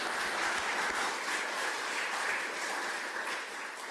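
Audience applauding, a dense patter of many hands clapping that eases off near the end.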